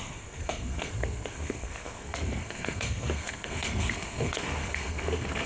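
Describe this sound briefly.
A group of peccaries foraging in dry leaf litter: scattered sharp clicks and snaps.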